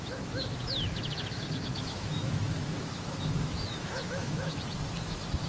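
Small songbirds singing: chirps and slurred whistles, with a rapid trill about half a second in and a shorter one around four and a half seconds in, over a steady low rumble.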